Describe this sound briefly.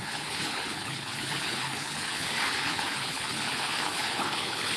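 Toyota Land Cruiser 4x4 running steadily as it crawls along a dirt trail: a continuous rushing noise with a low hum beneath it.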